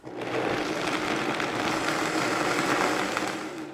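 Vitamix high-speed blender running, puréeing a thick black mole base of cooked chilies, ground spices and broth. It starts at once, runs steadily, and fades out near the end.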